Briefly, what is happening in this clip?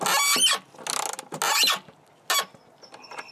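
A ratchet with a 9/16-inch socket tightening the clamp-ring bolt of a Jandy CL580 pool cartridge filter, clicking in a quick series of short strokes. Some strokes carry a squeak.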